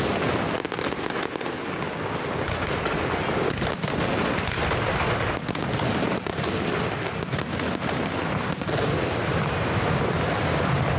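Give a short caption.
Aerial fireworks display: many shells bursting in quick succession, a dense run of sharp bangs over continuous crackling.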